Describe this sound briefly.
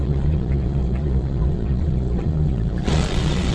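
Automatic car wash heard from inside the car's cabin: a steady low rumble.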